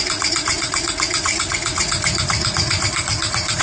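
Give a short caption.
Mamod Centurion TE1313C toy steam traction engine's double-acting cylinder chuffing in a fast, even rhythm while it drives a belted generator, working hard under the generator's load.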